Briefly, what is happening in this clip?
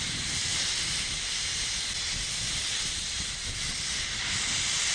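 Rio Grande Southern No. 20, a 4-6-0 steam locomotive, hissing steam loudly and steadily.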